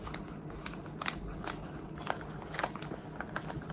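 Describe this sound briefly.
Folded origami paper rustling and crinkling, with scattered small sharp clicks, as hands tuck the last flaps of a modular paper cube into their pockets.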